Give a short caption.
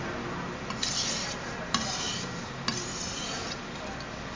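Steel kitchen-knife blade (a Japanese gyuto) pushed back and forth across an Okudo suita natural whetstone.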